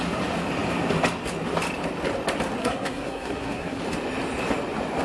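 Railway passenger coaches rolling past close by: a steady rumble with irregular clicks as the wheels cross rail joints, and a couple of faint, brief wheel squeals.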